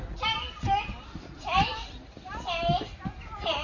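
A young girl's high-pitched voice in a run of short, excited wordless cries, about five in four seconds, the sound of a child at play.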